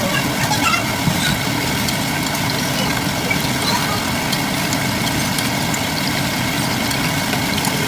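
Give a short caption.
Sliced shallots frying in a pot of bubbling oil on an induction cooktop, a steady low rumbling hiss.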